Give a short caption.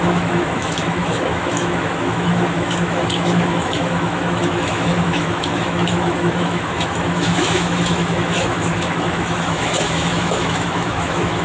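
Mukbang eating sounds: chewing of chicken adobo and rice, with scattered short clicks of utensils and dishes, over a steady low hum.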